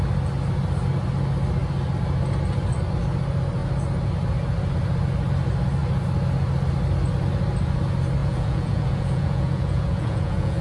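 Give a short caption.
Renault PR100.3 bus under way, heard from inside the cabin: its 9.8-litre six-cylinder turbodiesel runs at a steady pitch with a low hum, over road noise.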